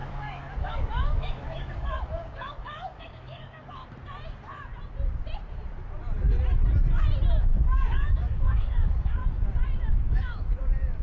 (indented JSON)
{
  "title": "Sullivan House Alternative High School, Southside",
  "description": "Sullivan House Alternative School, Field, Basketball, Hopscotch, High School, Kids, Playing, South Side, Chicago",
  "latitude": "41.74",
  "longitude": "-87.57",
  "altitude": "182",
  "timezone": "Europe/Berlin"
}